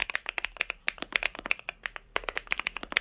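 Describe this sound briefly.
Wind Z75 mechanical keyboard being typed on: keycaps clacking over London Frog switches on a POM plate with full foam.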